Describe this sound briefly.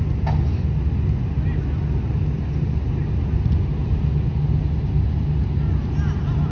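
Footballers' distant shouts and calls during a training drill, with a few sharp knocks of a football being kicked, over a steady low rumble.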